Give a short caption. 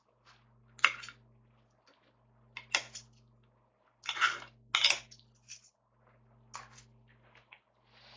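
Metal knife and fork clinking and scraping against a ceramic plate while cutting food.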